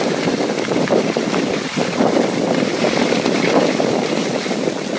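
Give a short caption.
Wind rushing over the microphone together with skis sliding and scraping on groomed snow, skiing downhill.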